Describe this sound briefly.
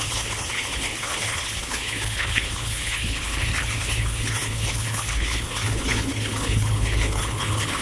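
Several jets of a ground-level plaza fountain rising and splashing back down onto wet paving, a steady rush of falling water.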